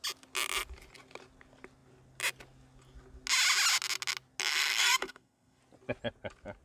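Plastic water bottle rasping and crinkling against a wooden bottle cutter as a strip of plastic is cut and worked out. There are a few short scratches, then two loud rasps of about a second each a little past the middle, and a run of small ticks near the end.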